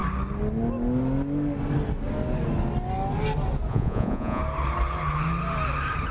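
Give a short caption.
Ford Mustang 5.0 V8 heard from inside the cabin while driven hard through a cone course: the engine revs rise and fall over and over, and the tires squeal in the turns, a few times through the run.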